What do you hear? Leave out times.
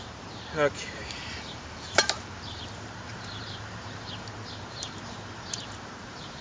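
Hand tools being handled.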